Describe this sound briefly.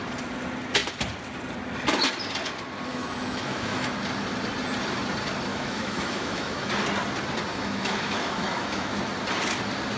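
Steel guardrail production-line machinery running with a steady motor hum, broken by irregular sharp metal clanks and bangs of the steel strip and the punching press.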